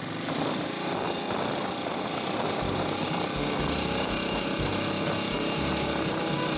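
A small boat engine running steadily, with splashes and dull thuds as a wooden pole is plunged again and again into the water to drive fish.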